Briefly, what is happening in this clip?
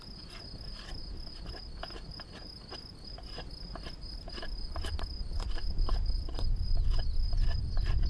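Insects trilling steadily in the grass, a continuous fast-pulsing high chirp, with scattered light clicks and knocks.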